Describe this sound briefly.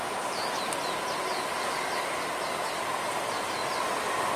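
Kawasaki-built C151 metro train running on an elevated viaduct, its running noise and a faint whine growing steadily louder as it approaches. Birds chirp repeatedly over it.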